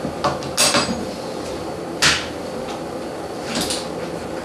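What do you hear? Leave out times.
A few sharp clinks and knocks of small hard objects, like dishes or metal on a hard surface.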